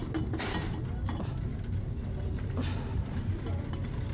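A few light clinks and knocks as metal lantern clips and a small birdhouse are handled, the sharpest about half a second in, over a steady low hum.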